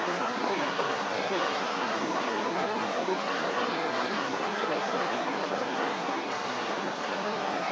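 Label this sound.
ocean surf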